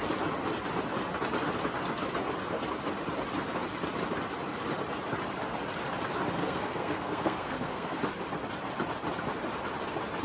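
Hailstorm: hailstones pelting down hard and clattering on hard surfaces in a dense, steady rattle of countless impacts.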